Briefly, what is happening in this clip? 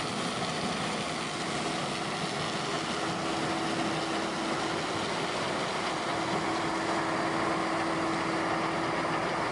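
New Holland TF46 combine harvester working at harvest in maize.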